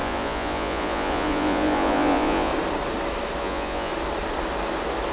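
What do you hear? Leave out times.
Steady, high-pitched drone of a summer insect chorus, with a faint low rumble of the passing Airbus A320 jet beneath it.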